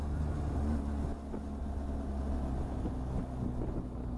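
Vehicle engine running steadily with a deep hum, and road noise with irregular knocks and rattles.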